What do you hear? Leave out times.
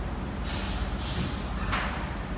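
About five sharp slaps at irregular intervals over a steady low rumble. These are almost certainly slaughterhouse workers slapping pigs.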